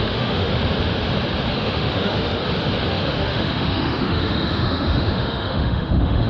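Muddy floodwater rushing down a riverbed in a flash flood after a heavy thunderstorm: a loud, steady wash of water. Near the end, wind starts buffeting the microphone.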